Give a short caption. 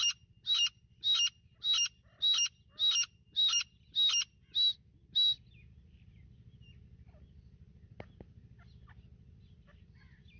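Female grey francolin (desi teetar) calling.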